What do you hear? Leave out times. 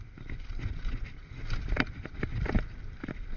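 Mountain bike descending a rough dirt singletrack: a steady rumble of tyres and wind noise, broken by sharp knocks as the bike hits bumps.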